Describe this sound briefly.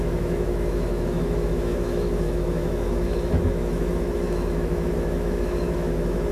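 Steady low machine hum of kitchen equipment. Batter is being spooned into ceramic ramekins.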